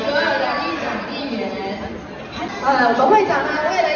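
Many voices talking at once in a large hall: overlapping crowd chatter.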